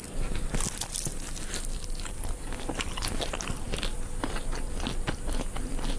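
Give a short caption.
Close-miked eating sounds: chewing and crunching on rice with fish curry and fried fish, with many quick wet mouth clicks.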